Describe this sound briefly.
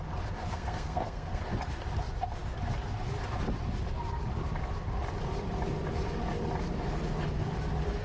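Steady rumble and rattle of a cyclocross bike ridden fast over a sandy course, with wind noise on the camera microphone.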